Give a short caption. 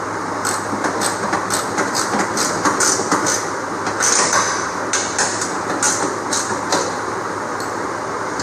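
Ratchet wrench clicking in quick runs while nuts are tightened on the jack plate's mounting bolts through a jon boat's transom.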